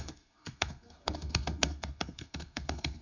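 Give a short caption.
Computer keyboard typing.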